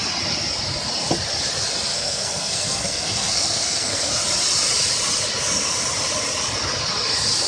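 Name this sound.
steam vent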